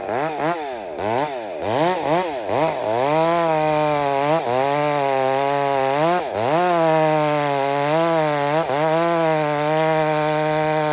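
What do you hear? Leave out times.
Modified two-stroke Husqvarna chainsaw ('Hybrid Husky') running at full throttle while cutting through a large log, its pitch repeatedly dipping and recovering as the chain loads up in the wood. The chain is hand-filed.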